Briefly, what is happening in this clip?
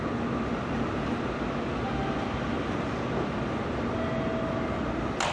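JR Kyushu 787 series electric train standing at the platform, its on-board equipment giving a steady hum with a thin constant tone.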